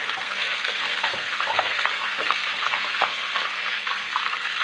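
Makrout pastries deep-frying in a large pan of hot oil: a steady sizzle with fine crackles.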